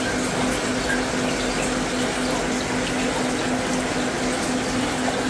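Steady trickle and splash of water from running aquarium filtration, with a steady low hum under it.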